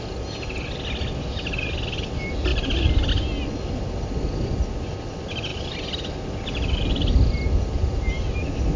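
Wild birds calling in the bushveld: several short bursts of rapid trilled notes, high-pitched, with a few single short whistles between them, over a steady low rumble.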